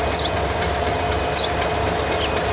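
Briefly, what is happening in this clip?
Diesel locomotive idling with a steady low drone and hum.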